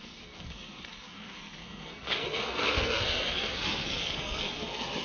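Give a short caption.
Small electric motors whirring: a radio-controlled Traxxas X-Maxx monster truck running over grass, with a camera drone's propellers.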